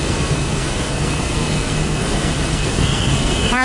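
Steady hiss with a low hum on an open elevated platform. About three seconds in, a steady high whine comes in as a BTS Skytrain pulls into the station.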